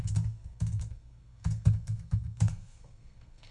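Computer keyboard being typed on: quick keystrokes in irregular bursts, thinning out over the last second.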